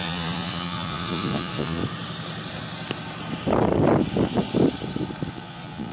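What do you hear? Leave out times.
The 2009 Ford F350's 6.4L V8 turbo diesel engine running, its level rising and falling unevenly.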